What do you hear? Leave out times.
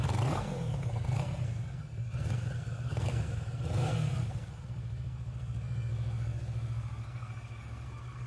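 Kawasaki Versys 650 BS6's parallel-twin engine idling steadily through its stock exhaust.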